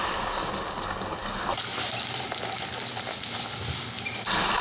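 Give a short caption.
Ice hockey play on the rink: skate blades scraping and carving on the ice.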